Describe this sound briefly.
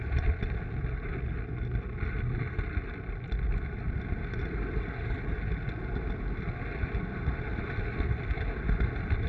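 Lionel toy train running on three-rail metal track, heard from a camera riding on it: a steady rumble and rattle of wheels on the rails with scattered clicks.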